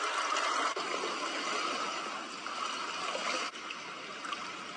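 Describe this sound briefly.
Swimming-pool water sloshing and trickling in a steady wash of noise. The sound changes abruptly a few times as one short clip cuts to the next.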